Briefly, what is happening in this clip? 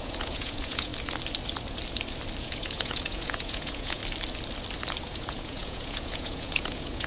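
Bacon sizzling in a frying pan: a steady hiss dotted with many small sharp pops and crackles.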